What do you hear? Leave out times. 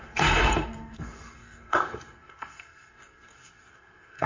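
Hammer blows on a nylon drift bar, driving a wet cylinder liner out of a Continental Z134 engine block.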